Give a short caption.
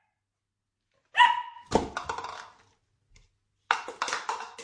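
Dalmatian puppy barking at a small plastic container on the floor.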